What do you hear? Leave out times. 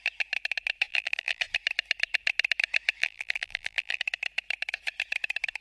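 White storks clattering their bills: a rapid, steady run of clacks, the aggressive display of storks fighting over the nest.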